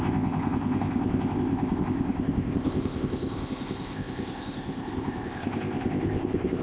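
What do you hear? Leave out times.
An engine running steadily.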